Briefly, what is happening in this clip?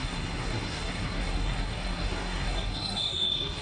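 Loud, steady rumbling noise.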